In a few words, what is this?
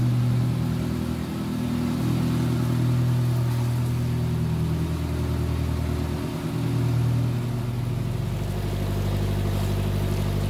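boat engine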